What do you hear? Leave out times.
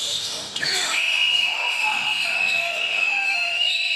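Live basketball game in a reverberant gym: a ball bouncing on the hardwood floor, sneakers squeaking, and indistinct shouting from players and spectators.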